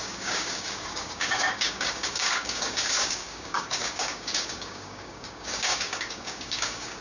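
Small paper sachet of baking powder being opened and handled: a scatter of short crinkling rustles with a few light ticks.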